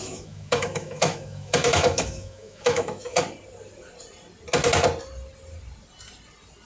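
Buttons on a Panasonic cordless phone handset's keypad being pressed, giving sharp clicks in irregular groups over about five seconds. Some presses are followed by a short steady tone.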